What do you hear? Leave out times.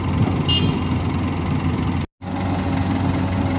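Komatsu PC200 long-reach excavator's diesel engine running steadily under hydraulic work.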